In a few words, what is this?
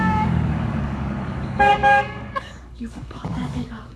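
car horn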